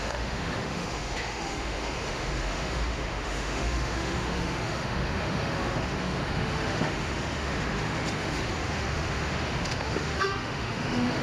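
Steady low vehicle rumble in the background, with a few faint metallic clicks from hand tools on the engine's rocker arms.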